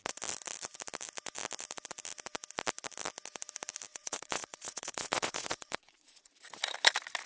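Welding arc crackling in dense, irregular bursts. It cuts out a little after five and a half seconds in and strikes again about a second later with a louder burst.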